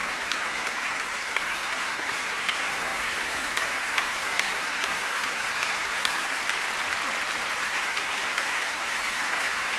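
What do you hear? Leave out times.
Concert audience applauding.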